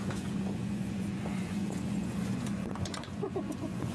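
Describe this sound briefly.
Steady cabin hum of an Embraer E190 parked at the gate.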